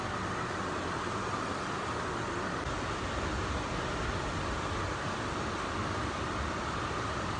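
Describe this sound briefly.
Steady rumble and hiss of a moving train carriage, such as an airport people-mover.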